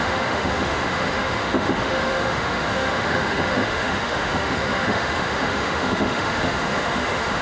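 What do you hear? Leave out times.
Commuter electric train running at speed, heard from inside the passenger car: a steady rumble of wheels on rail.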